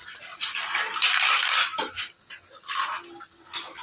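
Crisp fried papad being bitten and chewed close to the microphone: a run of dry crunches, loudest about a second in, with a few shorter crunches near the end.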